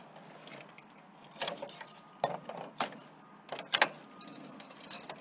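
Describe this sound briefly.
Tin snips cutting wires and metal parts rattling as they are pulled off a big-screen TV's circuit boards.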